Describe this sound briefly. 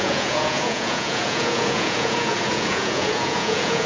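Water jets and sprayers of a splash-pad play structure hissing and splashing steadily, with voices in the background.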